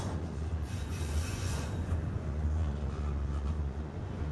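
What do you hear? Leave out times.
Double-stack intermodal freight train rolling past with a steady, heavy rumble of wheels on rail.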